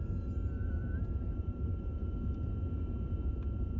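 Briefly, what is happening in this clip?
Jet airliner cabin noise while taxiing: a steady low rumble from the engines and rolling wheels, with a constant high whine over it. A few faint, short, gliding squeaks sound through it.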